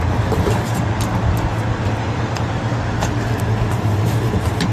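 Light plastic clicks and knocks as the old cabin air filter is handled and drawn out of its plastic housing behind the glove box, over a steady low hum.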